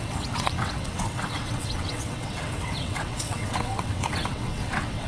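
Hoofbeats of a horse cantering on sand arena footing: irregular soft thuds and clicks, with a low rumble underneath.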